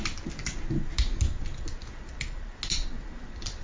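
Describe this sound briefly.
Plastic Lego bricks clicking and tapping as pieces are handled and pressed onto the model, a scattered, irregular run of light sharp clicks.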